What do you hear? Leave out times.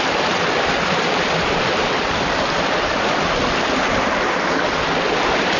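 Water rushing out through a sluice outlet into the creek, a continuous, even gushing.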